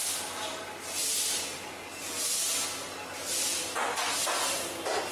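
A soft, high hiss pulsing about once a second, with a few sharp rustling clicks about two-thirds of the way through.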